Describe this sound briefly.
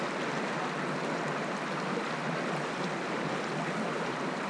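Shallow stream flowing over stones, heard close to the water surface: a steady, even rush of water.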